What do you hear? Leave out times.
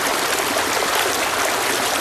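Stream water spilling over rocks in a small cascade: a steady, even splashing rush, mostly high in pitch with little deep rumble.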